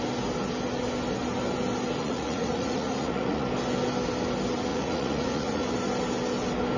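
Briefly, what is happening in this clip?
Airbrush spraying paint with a high hiss that stops and starts several times as the trigger is released and pressed again, over the steady hum of a spray booth's exhaust fan.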